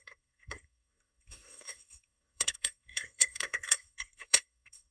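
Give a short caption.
Irregular metallic clinks and taps of a steel spanner and bolts being handled at the pump's metal flange, each with a short ring. They come in scattered clusters with quiet pauses between.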